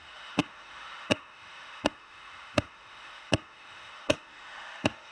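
A row of evenly spaced hard knocks, about one every three-quarters of a second, from a handheld stage microphone being struck in time with a comedian's miming thrusts.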